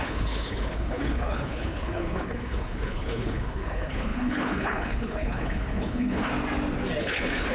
Place des Armes, Luxemburg - orchestra playing
walking away from Places des Armes, to escape The Sound of Silence...
(Olympus LS5, Primo EM172)
Luxemburg City, Luxembourg, 5 July